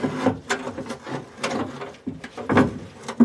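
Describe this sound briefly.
Quarter-window regulator being worked up into a car's sheet-steel inner quarter panel: irregular clunks, knocks and scraping rattles of metal against metal.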